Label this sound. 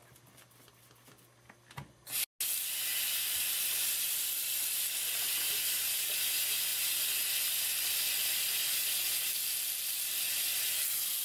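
faucet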